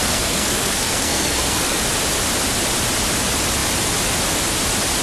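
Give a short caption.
Grain loader running: a loud, steady rushing noise with no pitch or rhythm, unchanging throughout.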